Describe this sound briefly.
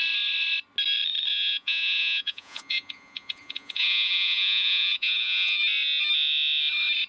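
Dial-up modem connecting through its built-in speaker.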